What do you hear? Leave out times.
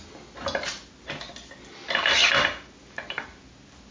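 Steel machine parts handled on a workbench: a few separate sharp metal clinks.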